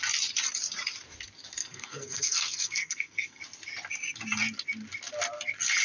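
Paper wrapping crinkling and tearing in irregular quick crackles as a small gift is unwrapped by hand.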